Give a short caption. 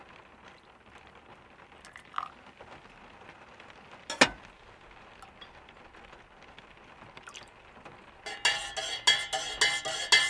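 Camp coffee being made: a few sharp knocks as an aluminium kettle and stove are handled, hot water poured from the kettle into an insulated steel mug.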